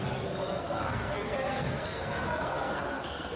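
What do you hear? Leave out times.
Indoor basketball game in a large echoing hall: a ball bouncing on the hardwood court, sneakers squeaking, and players' voices.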